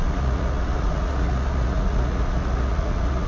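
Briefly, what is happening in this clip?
Steady low machine hum with a constant drone, unchanging throughout.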